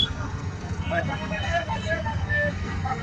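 Busy street traffic: a steady low rumble of engines and passing vehicles, with scattered voices mixed in.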